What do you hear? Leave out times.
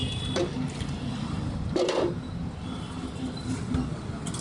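Steady rumble of road traffic, with a few sharp clinks of a steel ladle against a pot and a steel plate as curry is served.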